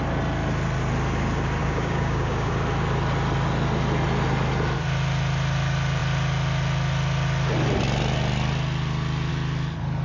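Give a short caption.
Husqvarna Rider 1200 ride-on mower's engine running steadily under way on a test drive after a hydrostatic transmission oil change and neutral adjustment.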